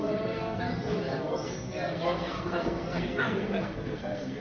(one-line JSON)
{"title": "berlin, mengerzeile: vor kunsthalle - the country & me: in front of kunsthalle m3", "date": "2010-07-03 21:20:00", "description": "too hot summer evening, people sitting in the garden during the opening of lia vaz saleiro´s exhibition \"dawn\"\nthe city, the country & me: july 3, 2010", "latitude": "52.49", "longitude": "13.44", "altitude": "37", "timezone": "Europe/Berlin"}